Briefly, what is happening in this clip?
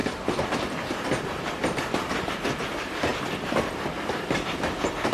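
Train wagons rolling along a track.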